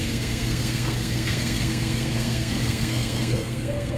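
Steady whirring hum of a small line-following robot's servo drive motors as it drives along the line, with a sharp click about four seconds in.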